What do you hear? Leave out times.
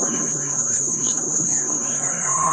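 Steady high-pitched chorus of insects.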